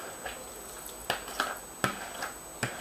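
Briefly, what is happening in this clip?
A metal spoon scraping and knocking against a plastic bowl as soft curd cheese is scooped out onto cake batter.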